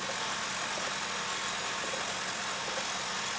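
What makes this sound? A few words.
dump truck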